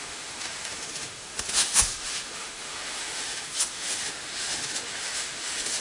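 A long paper banner sliding and rustling as it is pulled along by hand, with a few short sharp noises about two seconds in and another near four seconds.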